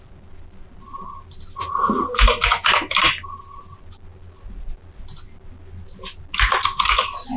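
Computer keyboard keystrokes and clicks, faint, coming in a few short bursts separated by pauses.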